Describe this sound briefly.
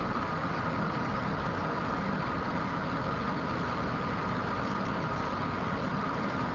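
Steady low background hum and hiss of room tone.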